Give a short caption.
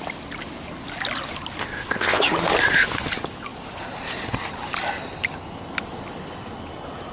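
Shallow lake water splashing as a hand releases small bream, which slip away from it. There are several short splashes.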